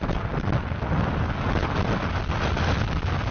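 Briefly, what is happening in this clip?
Rushing wind and road noise from a moving vehicle.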